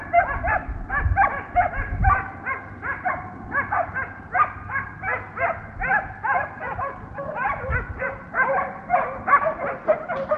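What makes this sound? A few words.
dog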